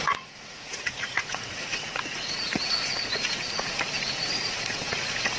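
Raw chicken pieces dropping from a pot into a steel bowl with a short clatter, then a hand squishing and mixing the chicken into a wet spice-and-egg masala, with sparse soft clicks. A faint high chirping runs through the middle.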